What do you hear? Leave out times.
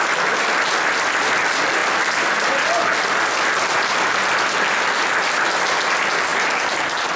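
Audience applauding, dense and steady.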